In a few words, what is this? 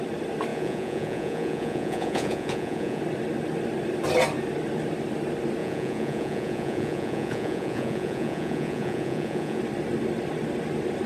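dishes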